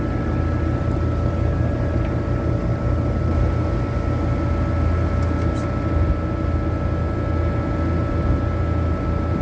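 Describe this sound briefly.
Outdoor air-conditioning condenser unit with its condenser fan motor running, a steady hum, while the compressor is not running and the system is not cooling.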